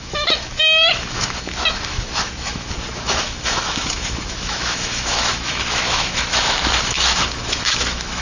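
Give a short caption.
English cocker spaniel puppies yelping and squealing in play.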